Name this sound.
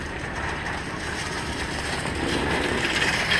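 go-kart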